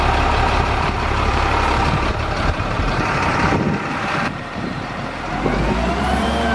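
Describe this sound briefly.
GMC C7500 digger truck's engine idling steadily, heard from inside the cab.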